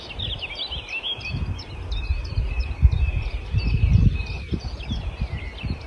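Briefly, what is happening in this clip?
Many small birds singing and chirping continuously, with wind gusting over the microphone as a low rumble that swells and fades.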